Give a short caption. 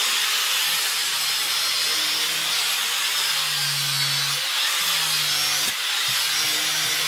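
Handheld angle grinder with an abrasive disc grinding a spring-steel knife blade, a loud steady grinding with a low motor note that wavers as pressure on the disc changes.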